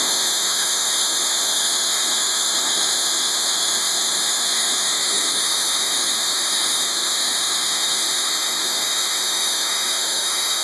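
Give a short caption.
BOKO RS1V-E vertical milling machine running.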